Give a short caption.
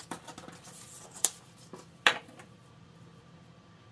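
Scissors cutting scrapbook paper: irregular sharp snips and clicks with paper rustling between them.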